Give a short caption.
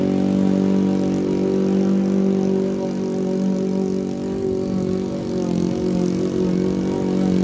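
Honda walk-behind rotary lawn mower's petrol engine running steadily while cutting long, overgrown grass, dipping briefly in pitch a few times and recovering.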